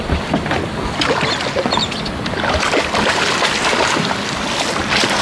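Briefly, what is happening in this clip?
Water splashing and sloshing at the boat's side as a hooked fish thrashes at the surface.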